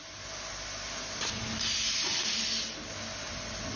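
SWIFT SWT36150H hand-held automatic cable tie gun working: a sharp snap about one and a half seconds in as it tightens and cuts a nylon tie, then about a second of loud air hiss as the next tie is blown through the feed hose. The end of the previous hiss is heard at the very start, and a faint steady hum from the feeder machine runs underneath.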